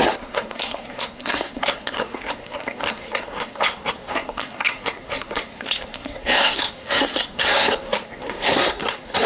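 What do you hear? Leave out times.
A person eating: soft chewing clicks.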